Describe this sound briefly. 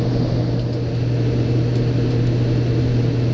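Steady low drone of a Boeing 787-9's cabin in flight on descent: engine and airflow noise.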